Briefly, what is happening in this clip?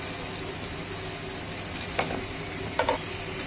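Food sizzling in a hot pan, with a few utensil scrapes and knocks.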